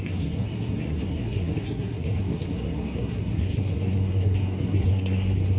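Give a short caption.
Steady low rumble of outdoor background noise, with faint scattered crackling ticks above it.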